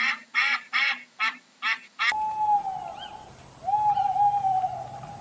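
Ducks calling in quick, evenly repeated short notes, about two or three a second. Then, after a sudden change about two seconds in, an owl gives three long, steady calls, each falling away at the end.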